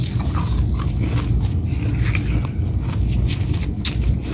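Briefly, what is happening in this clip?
Fresh freezer frost being crunched.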